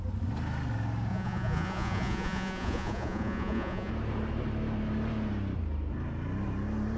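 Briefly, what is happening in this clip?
ATV engine running under way, its note rising and falling with the throttle and easing off briefly a few times.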